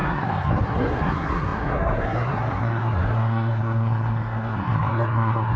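Road traffic: a vehicle's low engine hum over the road noise of passing traffic. The hum drops slightly in pitch about two seconds in and is strongest in the middle.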